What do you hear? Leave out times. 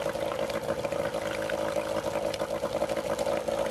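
A 1991 Evinrude 3 hp twin two-stroke outboard running with its leg in a tub of water, on its first run after ten years in storage.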